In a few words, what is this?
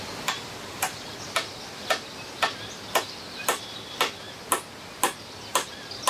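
hatchet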